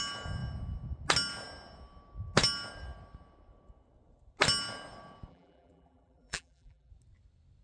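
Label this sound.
rifle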